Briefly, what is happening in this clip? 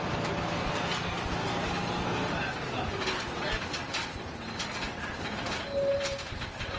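Detroit Diesel 6V92 two-stroke V6 diesel of a 1993 Orion V transit bus running.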